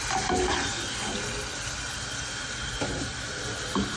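French fries frying in a small pan of oil with a faint sizzle, stirred with a slotted spatula that scrapes or knocks against the pan a few times.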